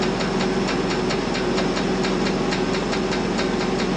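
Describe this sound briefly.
Tractor engine running steadily with a steady hum and a fast, even ticking, while its hydraulics raise the seeding bar's rams to bleed air out of the system.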